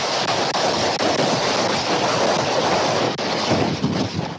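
Strong tropical-storm wind buffeting the eagle-cam microphone, a loud, steady rush of noise.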